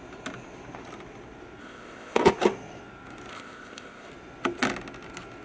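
Sharp plastic clicks and knocks as memory modules are unlatched and pulled from the early 2008 Mac Pro's memory riser card: a loud pair about two and a half seconds in and another pair near five seconds. The modules are DDR2 FB-DIMMs with metal heat spreaders.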